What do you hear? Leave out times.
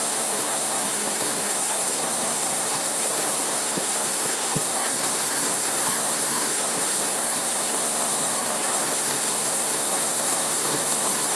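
20U industrial zig-zag sewing machine running steadily, its needle stitching free-motion embroidery fill into fabric.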